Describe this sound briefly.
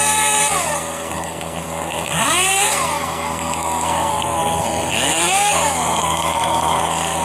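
Two-stroke chainsaw cutting tree limbs.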